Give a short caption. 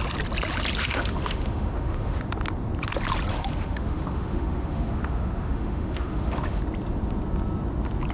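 Creek water sloshing and splashing as a hooked smallmouth bass is played and landed at the water's edge.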